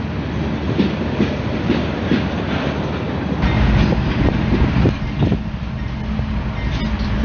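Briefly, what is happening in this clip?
Freight train rolling by.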